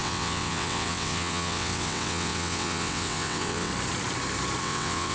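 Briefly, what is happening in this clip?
Tractor engine running steadily, driving a PTO-powered corn sheller whose drum adds a dense mechanical whirr, with a low rhythmic throb.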